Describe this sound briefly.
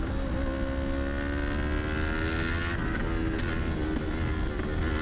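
Yamaha R3's parallel-twin engine running through a Leo Vince full-system aftermarket exhaust while riding, its pitch rising and falling in several waves as the throttle is opened and eased off.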